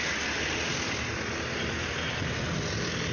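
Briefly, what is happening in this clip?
Heavy-haul truck engine and road traffic running steadily as the multi-axle trailer convoy moves.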